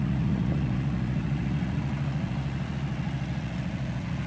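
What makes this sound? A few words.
car engine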